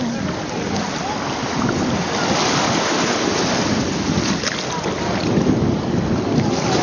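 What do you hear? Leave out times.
Small sea waves washing up and lapping on a gravelly shoreline, with wind buffeting the microphone.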